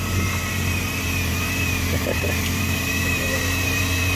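Boat engine running steadily with a low hum, a thin wavering high-pitched whine over it.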